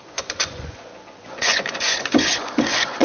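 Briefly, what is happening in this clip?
Hand ratchet clicking as the caliper's 12 mm mounting bolts are backed out.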